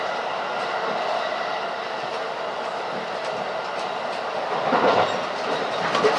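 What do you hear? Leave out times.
Electric commuter train running at speed, heard from inside the carriage.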